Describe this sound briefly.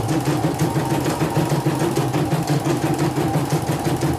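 CNY E900 embroidery machine stitching a test design, its needle going in a rapid, even rhythm without a break.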